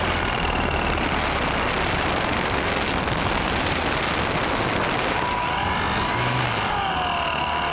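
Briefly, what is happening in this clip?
Electric motor and propeller of a HobbyZone Super Cub RC plane in flight, heard from the plane's own onboard camera, buried under heavy wind rush with a faint steady whine.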